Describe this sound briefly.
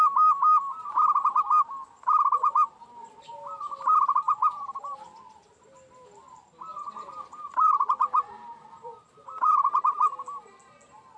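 Zebra dove (perkutut) singing.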